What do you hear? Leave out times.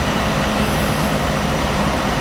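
Excavator's diesel engine running steadily at a construction site: a constant low engine hum with a few steady tones and no knocks or changes in speed.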